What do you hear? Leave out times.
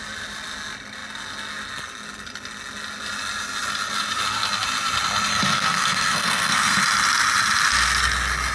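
Model railway locomotive's small electric motor and gears whirring along the track, growing louder as it comes close.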